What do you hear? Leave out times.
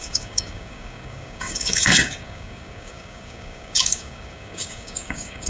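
Small scissors snipping thin paper in a handful of short, separate cuts.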